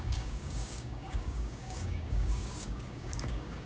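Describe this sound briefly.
Hands rubbing and smoothing a sheet of printer paper down onto a glue-coated canvas: soft, irregular papery rubbing and rustling, with a few dull low bumps as the hands press down.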